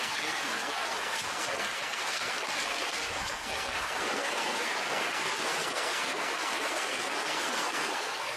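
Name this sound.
water lapping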